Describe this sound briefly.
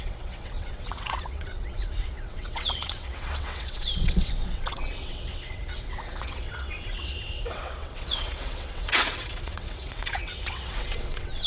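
Small birds chirping in short repeated calls, with a few sharp clicks and a steady low hum.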